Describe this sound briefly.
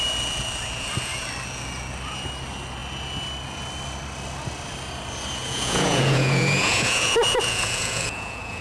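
Lite Machines Corona fixed-pitch RC helicopter in flight, its brushless Mega motor and rotors giving a steady high whine that wavers in pitch as it manoeuvres.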